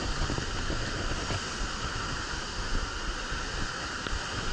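Water churning and rushing in a water slide's splash pool, close to the microphone, as a steady hiss and rumble.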